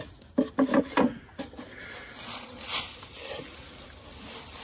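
Footsteps rustling through a deep layer of dry fallen leaves while a small wooden hedgehog house is handled, with a quick run of knocks and crunches about a second in and another thump near the end.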